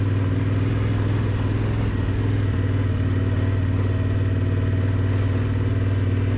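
Yamaha Ténéré 700's parallel-twin engine running steadily at low, even revs while the motorcycle is ridden along a dirt trail.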